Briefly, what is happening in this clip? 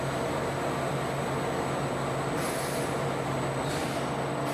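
Machinery of a fiber cement board water-cutting and board-receiving line running.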